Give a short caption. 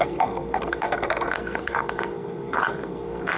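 Plastic spoon stirring slime in a plastic bowl.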